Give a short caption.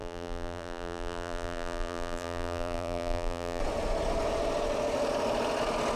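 Tractor engine running close by as it works its way slowly past.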